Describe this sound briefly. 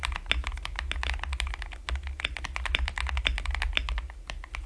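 Fast continuous typing on an MW65 custom mechanical keyboard with JWK Quartz v2 linear switches lubed with Krytox 205g0, Poron foam in the case and plate, and Soya Milk keycaps. A single knock comes before it.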